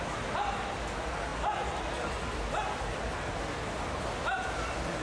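Four short, high yelping calls about a second apart over steady crowd hubbub.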